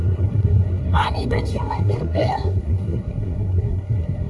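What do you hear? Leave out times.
Steady low rumble of a pickup truck being driven, heard from inside the cab.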